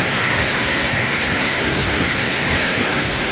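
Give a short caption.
Torrential rain pouring down in a steady, even hiss.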